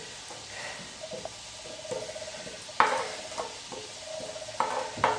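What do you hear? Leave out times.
A spatula scraping chopped chard filling off a tray into a bowl.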